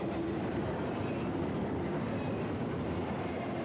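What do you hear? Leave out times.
Freight cars of a double-stack intermodal train rolling past, with a steady rumble of steel wheels on the rails and wheels clicking over the rail joints.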